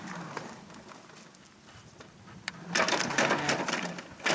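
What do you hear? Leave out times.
Maxitrak Planet 2 7¼-inch-gauge garden-railway locomotive with its wagon running slowly on the track: a faint hum.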